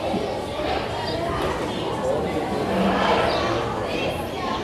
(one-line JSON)
{"title": "Chigorodó, Chigorodó, Antioquia, Colombia - Colegio Laura Montoya en jornada escolar", "date": "2014-12-06 10:25:00", "description": "Students having break between classes in the Laura Montoya School.\nRecorder: Zoom H2n XY technique", "latitude": "7.66", "longitude": "-76.67", "altitude": "35", "timezone": "America/Bogota"}